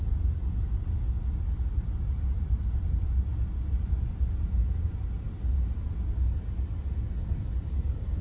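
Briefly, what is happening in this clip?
A steady low rumble that rises and falls slightly in loudness, with no clear single event.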